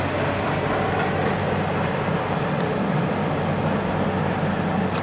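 CN continuous welded rail freight train rolling past, a steady rumbling noise with a low hum.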